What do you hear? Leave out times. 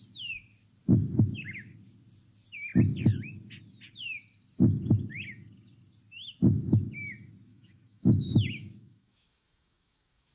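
Forest ambience: birds chirping and an insect calling in a steady pulsing trill.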